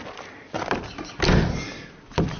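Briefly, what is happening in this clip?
A wooden door being worked and opened: a few knocks and clunks of the handle, latch and wooden door.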